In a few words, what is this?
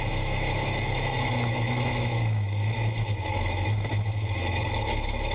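ATV engine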